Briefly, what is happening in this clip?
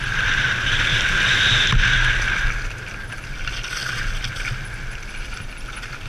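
Mountain bike descending a rough gravel and dirt trail, heard from a helmet-mounted camera: rumble and wind on the microphone under a steady high hum, with scattered knocks and rattles from bumps.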